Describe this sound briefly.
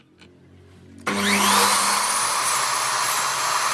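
A band saw running.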